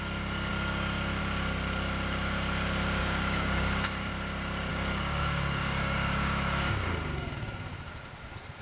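A small engine or motor running steadily. It slows with a falling pitch and stops about seven seconds in.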